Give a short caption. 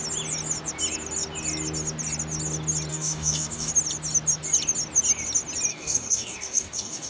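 Wild songbirds chirping.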